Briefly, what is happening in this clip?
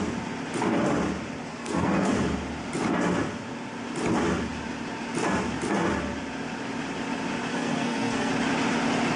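100-ton Rousselle double-crank gap frame press jogged in inch mode.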